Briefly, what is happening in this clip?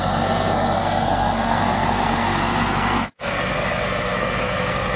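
Tractor-driven wheat thresher running steadily, a loud continuous mechanical drone with the tractor engine's hum underneath.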